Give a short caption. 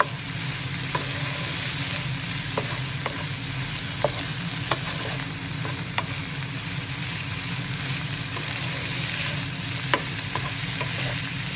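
Chicken, mushrooms, corn and green bell pepper sizzling in a frying pan, stirred with a wooden spatula that clicks and scrapes against the pan now and then.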